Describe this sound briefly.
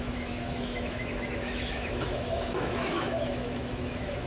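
Kitchen clatter.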